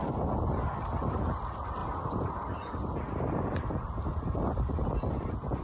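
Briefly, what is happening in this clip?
Australian magpie giving sets of short, falling calls as it swoops at a cyclist, over steady wind and riding rumble on the microphone.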